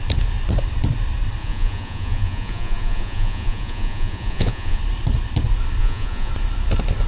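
Computer keyboard keys struck one at a time, separate clicks at an uneven pace: three quick ones at the start, then a scattered run in the second half. A steady low hum lies under them throughout.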